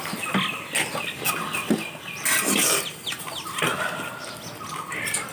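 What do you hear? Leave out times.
Chickens clucking in the background.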